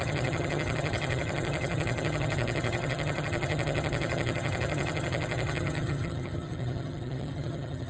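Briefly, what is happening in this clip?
Brother Entrepreneur 6-Plus PR670E embroidery machine stitching at speed, a fast steady mechanical rhythm from the needle head.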